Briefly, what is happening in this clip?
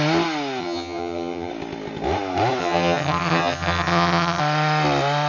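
Two-stroke Stihl chainsaw cutting through the trunk and limbs of a felled tree, the engine held at high revs in the cut. Several times its pitch slides down and climbs back up as the throttle is eased off and opened again between cuts.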